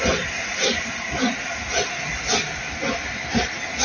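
Passenger train hauled by the LNER A4 steam locomotive Sir Nigel Gresley moving off, its coaches rolling close past with a steady hiss and a regular beat about twice a second.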